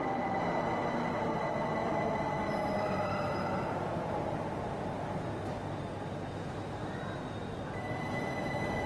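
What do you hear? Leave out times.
Bombardier Electrostar electric multiple units running through an underground station platform, with a rumble and an electric motor whine whose pitch slowly falls, rises and falls again as the trains change speed. A steady high whine sounds over them.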